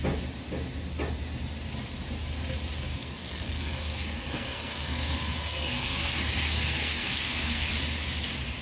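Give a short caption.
Kato D51 N-scale model steam locomotive running on its track.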